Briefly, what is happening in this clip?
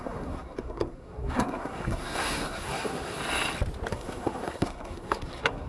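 Genoa sheet winch being cranked in during a tack: irregular ratcheting clicks and knocks of the winch, lines and deck gear.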